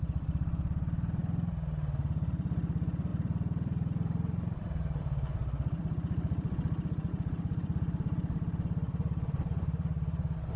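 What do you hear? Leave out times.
1943 Royal Enfield WD/CO's 350cc single-cylinder overhead-valve engine running steadily while the motorcycle is ridden.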